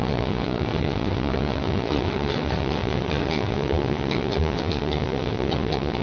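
Escalator running, a steady mechanical rumble with scattered clicks that come more often in the second half, heard while riding it.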